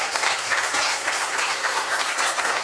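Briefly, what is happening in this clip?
Studio audience applauding.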